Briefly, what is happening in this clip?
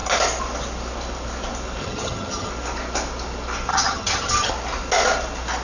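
Scattered light clicks and taps from a dog moving about on a tiled floor.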